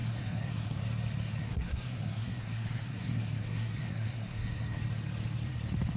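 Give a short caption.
2010 Chevrolet Camaro SS's 6.2-litre V8 idling steadily, heard close up from the open engine bay, with a faint steady high whine over the engine note.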